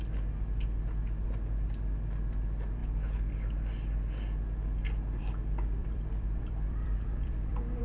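Chewing and eating sounds with scattered faint clicks and taps as hands pick at rice and fried chicken, over a steady low hum.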